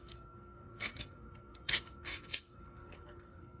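Knipex Cobra water pump pliers clicking as the jaws are worked and the push-button joint is moved through its settings: a handful of sharp metal-on-metal clicks, then quiet handling for the last second or so.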